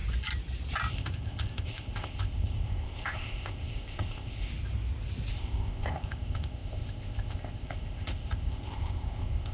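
Scattered small clicks and taps of fingers handling the antenna cable, plastic standoffs and board inside a car radio unit's metal housing, the sharpest about five and a half seconds in, over a faint low hum.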